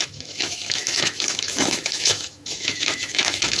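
Paper dress pattern being folded into a pleat by hand, crinkling and rustling in irregular crackles.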